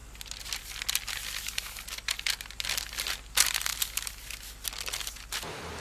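Aluminium foil crinkling and crackling as it is handled around a piece of raw meat, in irregular spells that are busiest in the middle, over a low steady hum; it stops abruptly near the end.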